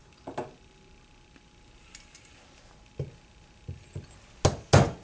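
Mainspring housing pin being tapped into a Colt 1911 frame with a small plastic screwdriver handle: a few faint knocks, then near the end a quick run of sharp taps, about three a second.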